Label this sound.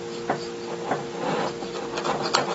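paintball gun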